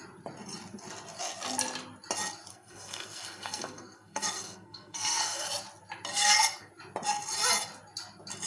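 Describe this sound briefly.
Metal knife blade scraping across a plastic cutting board in a series of short strokes, sweeping chopped white chocolate compound pieces off the board into an aluminium pan.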